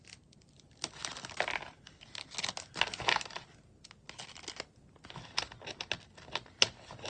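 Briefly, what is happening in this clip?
Tissue paper and plastic packets rustling and crinkling as they are handled and unpacked.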